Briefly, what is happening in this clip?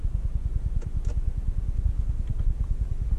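Inside a stationary Jeep Compass 1.5 e-Hybrid: a steady low rumble of the idling engine and cabin ventilation.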